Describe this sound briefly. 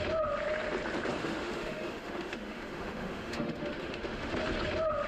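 Mountain bike descending a steep, loose volcanic ridge: tyres crunching and sliding over gravel and rock, with the bike rattling and wind on the helmet-camera microphone.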